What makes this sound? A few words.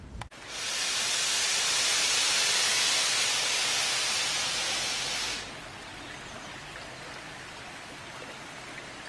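steam locomotive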